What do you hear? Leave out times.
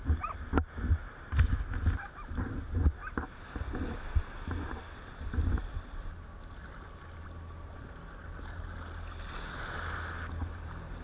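Water splashing and slapping against a sea kayak's hull and paddle in choppy sea and surf, heard close up through a deck-mounted action camera.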